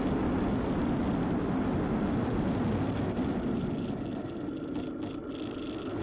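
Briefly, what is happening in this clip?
Motorcycle ride heard through the bike's own mirror-mounted camera: a steady rush of wind and road noise over the engine, whose note rises and falls with speed.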